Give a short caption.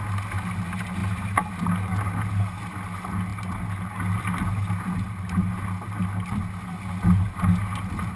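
Water rushing and splashing along the hull of a Lightning sailboat sailing upwind through chop, with wind noise on the microphone as a steady, uneven rumble. A few sharp wave slaps stand out.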